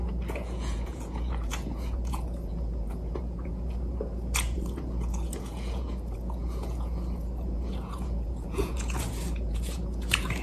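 Close-up chewing of a maple-syrup-drizzled bacon chicken croissant sandwich: faint, wet mouth sounds with scattered clicks and a few sharper ticks. A short dull thump comes near the end.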